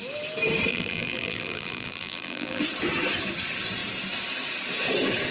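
Steady hiss of heavy rain from a TV film soundtrack, with a few short pitched sounds over it, one a brief rising glide under half a second in.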